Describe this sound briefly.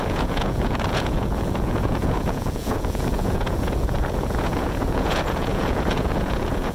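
Hurricane-force wind buffeting the microphone: a loud, steady, low rumbling blast of wind noise that gusts slightly throughout.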